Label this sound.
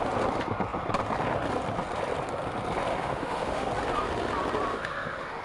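skateboard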